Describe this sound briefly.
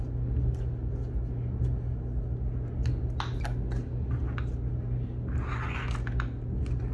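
Glossy orange slime being kneaded and folded by hand, giving scattered sharp clicks and pops as it stretches and presses.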